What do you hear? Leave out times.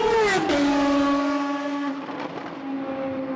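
Ferrari FXX's V12 at full throttle, accelerating down the straight with a rising howl broken by two upshifts.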